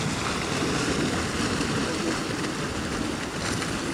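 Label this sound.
river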